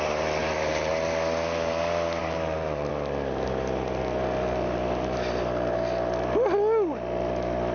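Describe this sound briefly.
Two-stroke 134cc engine of a tracked ski-propulsion unit running steadily under load as it pushes a skier through deep, heavy snow.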